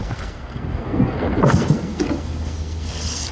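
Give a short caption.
A hooked trout thrashing and splashing at the surface as it fights the fly line, in several irregular bursts of splashing over the steady rush of the stream.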